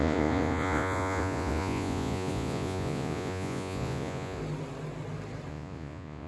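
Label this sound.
race cars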